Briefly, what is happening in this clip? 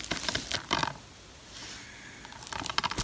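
Plastic wrapping on a DVD case being torn and crinkled, in two short bunches of scratchy tearing noises.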